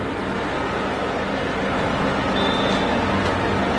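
Steady hum of distant road traffic picked up by an outdoor microphone, with no distinct vehicle standing out and the level slowly rising a little.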